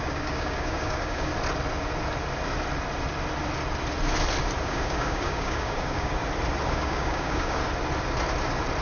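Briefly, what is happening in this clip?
Steady engine drone and road noise inside a semi-truck cab at highway speed.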